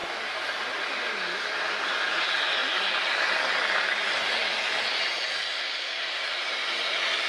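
Steam hissing steadily from the ČSD class 354.1 steam tank locomotive 354.1217 as it vents, louder from about two and a half seconds in.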